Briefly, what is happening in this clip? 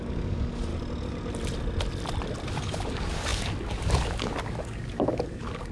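Wind rumbling on the microphone, with splashy steps wading through shallow water and scattered knocks and rattles as a fishing kayak and its gear are handled and boarded.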